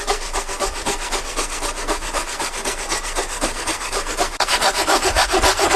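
Folding hand saw cutting through a dead hardwood trunk in quick, even back-and-forth strokes. The strokes get louder and closer about a second and a half before the end.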